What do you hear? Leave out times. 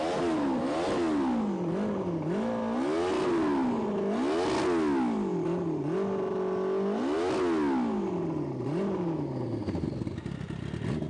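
Snowmobile engine on a bare, stripped-down chassis being revved again and again.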